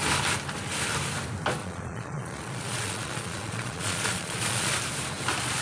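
Whole spices (bay leaves, cinnamon, star anise, cumin and cardamom) sizzling in hot oil in an aluminium pot: a steady hiss with a few small pops.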